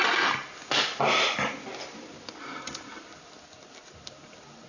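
Hands and metal tweezers handling small brass lock pins and parts on a pin tray: a couple of brief rustles and a sharp click in the first two seconds, then a few faint light clicks.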